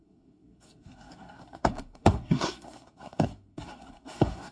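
Cardboard knife box being handled and opened by hand: a string of sharp knocks and papery scrapes, starting about a second in.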